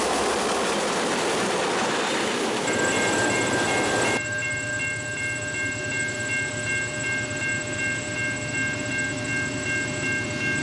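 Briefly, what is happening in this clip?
A diesel-hauled freight train of tank cars and a covered hopper passing close by, wheels clattering over the rail joints with engine rumble.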